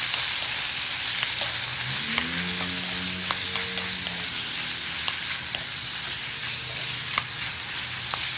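Cut pork belly sizzling steadily as it stir-fries in hot oil in a pan, with a wooden spatula scraping and clicking against the pan now and then.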